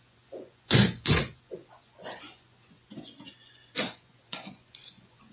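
Casino chips clicking against each other as they are picked up and stacked by hand: two sharp clacks about half a second in, then a few lighter clicks.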